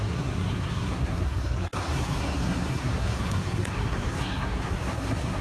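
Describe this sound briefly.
Street traffic noise: a steady low rumble of passing vehicles.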